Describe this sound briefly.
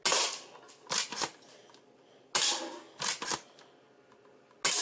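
Spring-powered airsoft pistol (Umarex Beretta M.12S) shooting repeatedly.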